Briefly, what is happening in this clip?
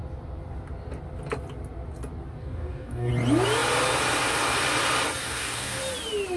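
Steady low rumble of the railcar with occasional clicks and knocks.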